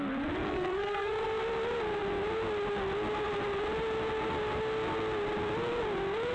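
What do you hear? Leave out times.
FPV quadcopter's brushless motors and propellers whining, heard through the onboard camera.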